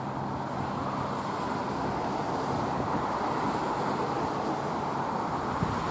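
Steady distant rumble of an LNER Class 43 HST running across a long railway bridge, even in level throughout.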